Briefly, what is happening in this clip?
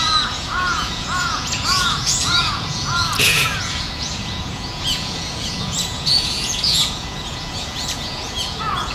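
Wild birds calling and chirping in the trees, several at once.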